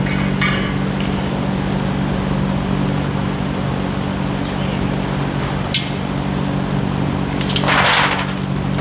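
Aluminum crab-boil strainer basket clinking and knocking, then a short rattling rush about seven and a half seconds in, with a smaller one near the end, as boiled blue crabs, corn and potatoes tip out of it into a foil pan. A steady low hum runs underneath.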